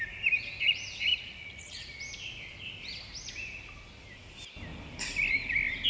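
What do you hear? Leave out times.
Small birds chirping in four short bursts of quick, high chirps, over a steady low hum.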